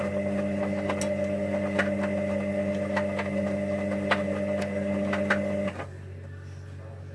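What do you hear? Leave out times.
Hoover Dynamic Next front-loading washing machine mid-wash, its motor turning the drum of wet laundry with a steady hum.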